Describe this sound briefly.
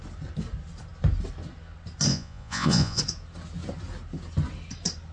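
Scattered knocks and clatters of wood and tools being handled.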